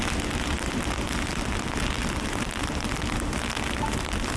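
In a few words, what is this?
rain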